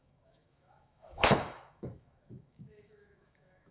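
Cobra Darkspeed Max driver striking a golf ball: one loud, sharp crack about one and a half seconds in, followed by a few faint knocks.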